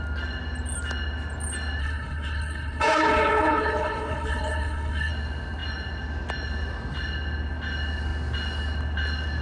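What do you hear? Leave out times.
An approaching Long Island Rail Road commuter train sounds its horn.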